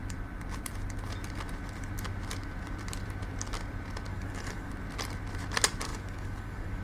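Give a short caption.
A Shengshou kilominx twisty puzzle turned by hand: irregular clicks and clacks of its plastic faces turning, often several in quick succession, with a faint steady hum and high tone underneath.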